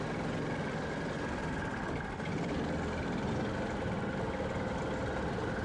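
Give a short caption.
Engine of a homemade articulated low-pressure-tyre all-terrain vehicle (karakat) running steadily under way, with a steady high whine above the engine note.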